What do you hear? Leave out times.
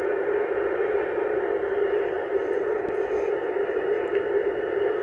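R160A New York City subway train running through the station at express speed without stopping: a steady roar of steel wheels on the rails.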